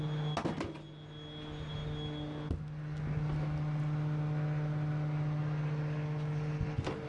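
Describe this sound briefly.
Rear-loader garbage truck's engine running at a steady raised speed, a constant hum, with a few knocks as a couch is handled at the hopper.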